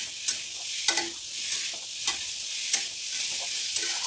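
Diced pumpkin and spice masala frying in a metal kadai with a steady sizzle, while a metal spatula scrapes and taps against the pan about once a second as it is stirred.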